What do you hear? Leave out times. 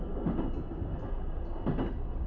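Electric local train on the JR Ban'etsu West Line, heard from inside the car: a steady running rumble with a handful of wheel clacks over rail joints.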